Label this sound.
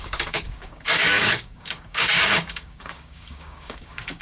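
ratchet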